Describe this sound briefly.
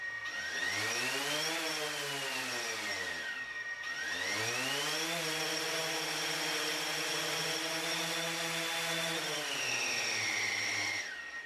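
DJI Phantom 4 Pro quadcopter's four motors and propellers spinning up without lifting off. They start with a steady whine.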